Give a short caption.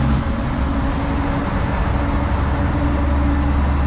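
Heavy truck's diesel engine running under way, heard from inside the cab in a road tunnel.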